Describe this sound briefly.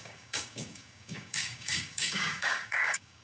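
Hushed snooker arena with faint scattered rustles and small knocks.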